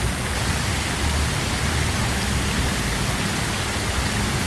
Karlsplatz fountain, Vienna
binaural recording of the big fountain at Karlsplatz
Vienna, Austria, 8 August 2011